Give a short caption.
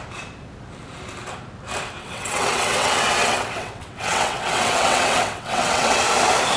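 Small hobby robot's electric drive motors running in stop-start bursts of varying length and strength as it drives across a hardwood floor, its speed set by PWM from a game controller's joysticks.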